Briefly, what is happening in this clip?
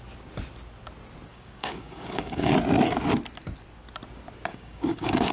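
Cardboard box being handled and opened by hand.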